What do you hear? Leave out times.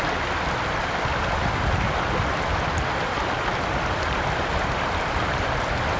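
River water rushing over rocks in rapids, a steady rush with no pauses.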